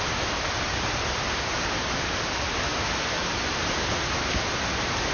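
Steady, even rushing noise with no distinct events, apart from a single faint click about four seconds in.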